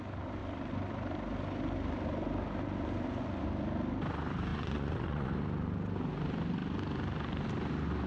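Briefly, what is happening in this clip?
Coastguard search-and-rescue helicopter, an AgustaWestland AW189, flying low nearby.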